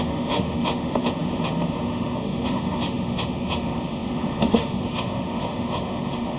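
Light, quick dabs of a paint-loaded kitchen sponge cube against a craft-foam (EVA foam) petal, about three soft taps a second, pausing and resuming in short runs.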